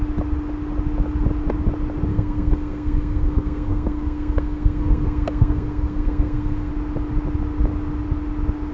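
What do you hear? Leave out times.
Steady mechanical background hum: one constant tone over a low rumble, with scattered light clicks.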